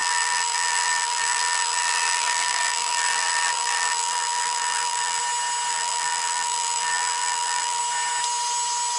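Lathe running at speed with a cloth buffing wheel in its drill chuck, a steady whine over an even hiss, while a resin pen blank on its mandrel is held against the spinning wheel and buffed to a shine.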